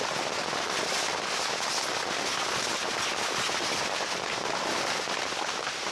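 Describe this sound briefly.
Heavy rain falling on a canvas bell tent, heard from inside.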